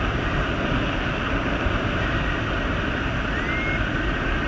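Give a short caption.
Steady rushing wind noise, with low buffeting on the microphone and a constant hiss above it.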